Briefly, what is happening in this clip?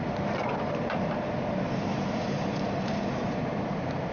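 Komatsu PC220LC-7 excavator's diesel engine running steadily.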